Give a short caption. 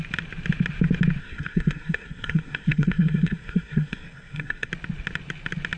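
Rockrider 520S mountain bike rolling downhill over a loose gravel track: steady tyre noise with the bike rattling over bumps in many small knocks.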